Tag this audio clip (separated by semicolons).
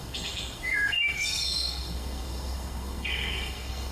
beautiful; bird; birds; birdsong; calls; field-recording; nature